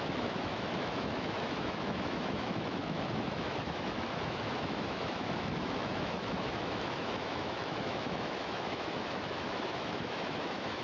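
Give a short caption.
Post-fire flash flood: dark, sediment-laden floodwater rushing steadily down a streambed.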